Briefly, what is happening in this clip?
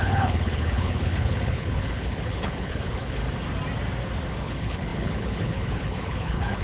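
A motor vehicle engine running with a steady low rumble.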